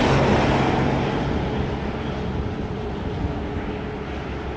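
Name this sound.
car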